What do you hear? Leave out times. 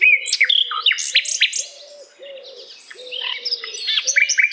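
Songbirds singing.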